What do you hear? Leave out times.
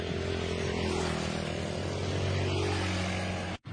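Road traffic: motor scooter and car engines running and passing, with three brief dropouts.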